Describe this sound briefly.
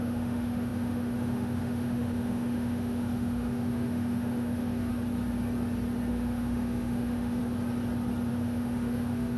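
Handheld electric heat gun running with a steady, unchanging hum while it heat-shrinks window tint film on glass.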